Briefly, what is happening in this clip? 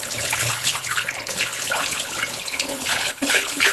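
Kitchen tap running as a cooking pot is rinsed under it, washing off the stove ash used to scour it, with a few brief knocks among the water noise.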